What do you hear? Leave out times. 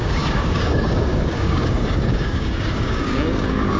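Electric dirt bike at race pace.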